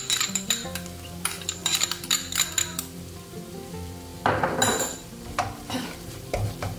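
Spoon stirring and scraping in a frying pan of onions and tomatoes sizzling on high heat, with ginger-garlic paste just added: a run of quick scrapes, and a louder hiss about halfway through.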